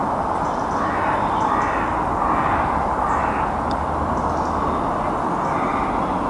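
Crows cawing several times over a steady background hiss.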